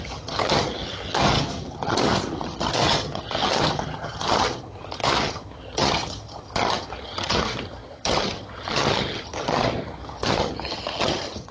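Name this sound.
footsteps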